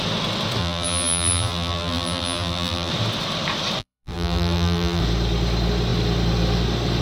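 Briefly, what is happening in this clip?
A steady noisy hiss.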